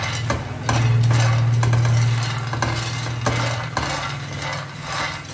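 A silicone spatula stirring phool makhana (lotus seeds) as they dry-roast in a nonstick frying pan. The light seeds click and rattle against the pan, with scraping from the spatula, over a steady low hum.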